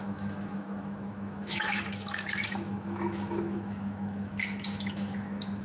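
Buttermilk dripping and splashing back into a steel vessel as a hand lifts and squeezes a lump of freshly churned butter out of it: a run of drips about two seconds in and a few more about four and a half seconds in. A faint steady hum runs underneath and cuts off near the end.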